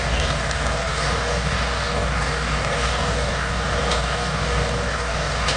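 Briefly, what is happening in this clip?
Engine of a rail-mounted track maintenance machine running steadily.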